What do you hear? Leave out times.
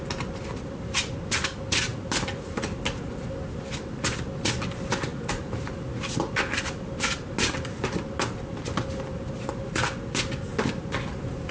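A deck of tarot cards being shuffled by hand, with irregular clusters of quick card slaps and flicks.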